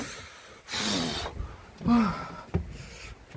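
A man's loud breath close to the microphone, then a short grunt that drops in pitch, and a sharp thump near the end as he ducks into the bus.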